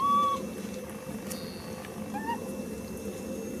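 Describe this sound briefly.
Long-tailed macaque calling.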